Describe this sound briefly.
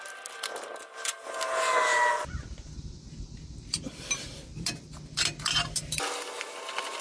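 Metal hand tools clicking against the rocker-arm adjusters of a John Deere 4045 diesel during a valve adjustment, mixed with whines that rise in pitch.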